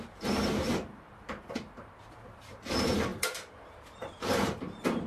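Three short bursts of a power drill driving screws into the wall to mount a metal network cabinet, with clicks and knocks of the cabinet being handled between them.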